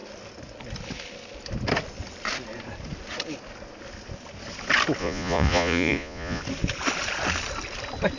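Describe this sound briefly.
Steady hum and rush of a small boat's engine at sea, mixed with wind on the microphone, broken by a few sharp knocks and brief indistinct voices.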